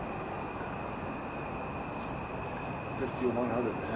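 A steady night insect chorus of high, even trilling, with a louder pulse on the top note about every second and a half and a short, very high pulsing buzz about two seconds in. A faint voice comes in near the end.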